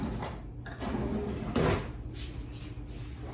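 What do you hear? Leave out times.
A kitchen drawer being opened and pushed shut.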